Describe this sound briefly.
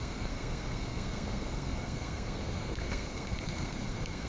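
Typing on a computer keyboard.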